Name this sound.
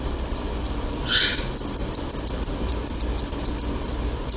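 keyboard switch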